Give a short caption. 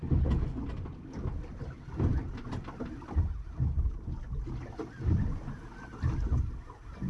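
Wind buffeting the microphone in irregular low rumbling gusts, with water slapping against the hull of a small boat at anchor.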